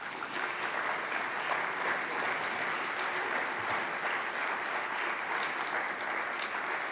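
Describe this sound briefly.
Audience applauding: the clapping starts suddenly and holds steady.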